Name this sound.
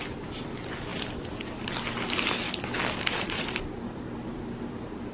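paper wrapper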